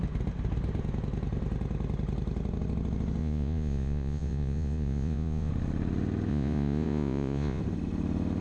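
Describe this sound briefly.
BMW S1000R inline-four motorcycle engine accelerating under way.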